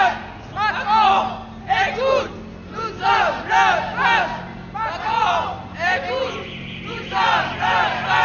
St-Etienne (42000)
Manifestation des "Gilets Jaunes"
quelques slogans